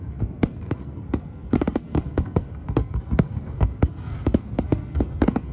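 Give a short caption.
Fireworks display: aerial shells bursting in a dense, continuous barrage of sharp bangs and pops, many in quick succession, over a steady low rumble.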